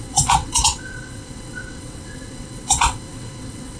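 Computer mouse buttons clicking: a few short, sharp clicks, some in quick pairs, spread over otherwise near-silent room tone.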